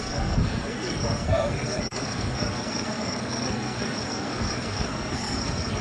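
Insects chirping in a steady, pulsing rhythm, with a low, uneven rumble underneath.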